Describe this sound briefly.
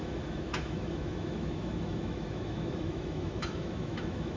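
Steady mechanical hum with a few short, sharp clicks or taps.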